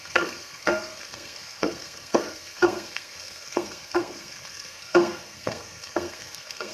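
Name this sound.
stirring frying food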